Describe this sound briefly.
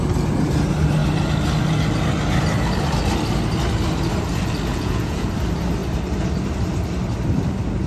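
Heavy truck passing on the road.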